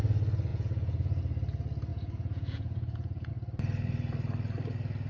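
A small engine running steadily with a fast, even pulse, growing a little quieter, then stepping abruptly louder about three and a half seconds in.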